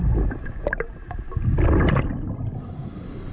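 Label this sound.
water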